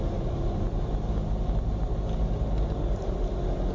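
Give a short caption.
A car driving.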